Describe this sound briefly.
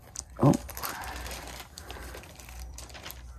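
Plastic bag and parchment paper crinkling and rustling as hands press and roll a sushi roll tight.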